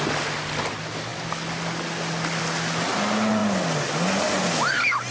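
Kawasaki STX-15F jet ski's four-stroke engine running hard as it sweeps through a tight turn close by, over the hiss of its spray. The engine holds a steady pitch at first, then about three seconds in its pitch rises and falls twice with the throttle.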